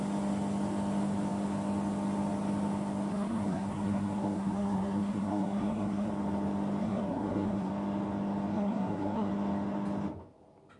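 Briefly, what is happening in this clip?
Samsung Ecobubble WW80J5355MW washing machine on a 1200 rpm spin-only cycle, its drum motor winding down.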